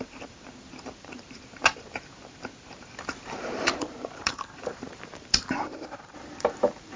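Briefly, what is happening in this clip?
Close-miked chewing of a mouthful of raw honeycomb.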